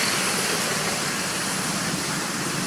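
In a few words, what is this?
vehicle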